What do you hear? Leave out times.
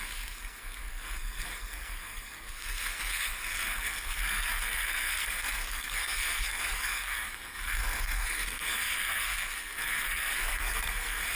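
Skis sliding and scraping over packed snow, a hiss that rises and falls through the run, with wind rumbling on the helmet-mounted camera and a few brief knocks.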